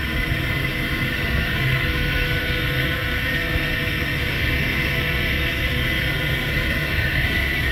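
Haas VF-6 trunnion vertical machining center running with its table traversing slowly along the ball screw. The axis drives give a steady mechanical hum with a thin, even high whine.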